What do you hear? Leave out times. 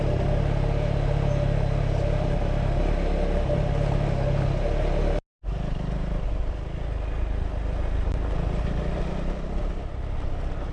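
KTM 390 Adventure's single-cylinder engine running at a steady, low road speed on a dirt track.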